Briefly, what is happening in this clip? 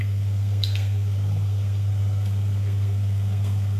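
Steady low electrical hum.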